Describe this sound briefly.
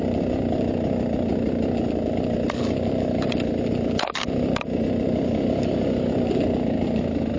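KTM dirt bike engine running steadily on a rough forest trail.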